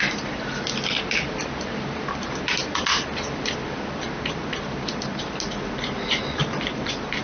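Torx screwdriver turning a screw into the body of a SIKA P40.2 pneumatic test pump: faint scattered clicks and scrapes of metal, with a couple of sharper clicks about two and a half seconds in and quicker light ticks toward the end.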